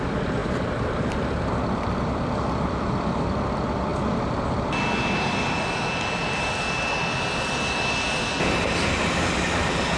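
Heavy armored-vehicle diesel engines running in a steady low rumble. A thin steady whine sits over it from about four and a half to about eight and a half seconds in, and the sound shifts abruptly at both points.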